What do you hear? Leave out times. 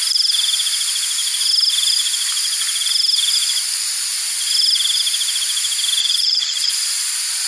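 Insects chirping in a steady repeating pattern.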